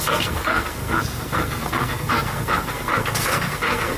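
An Airedale terrier panting with short, quick breaths in an even rhythm.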